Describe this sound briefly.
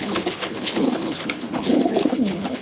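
Domestic pigeons cooing.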